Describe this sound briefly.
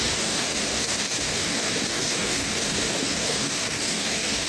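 Running water, a steady rush from a spring-fed stream.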